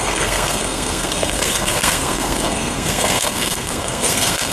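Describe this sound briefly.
Asian elephant tearing up grass with its trunk: rustling.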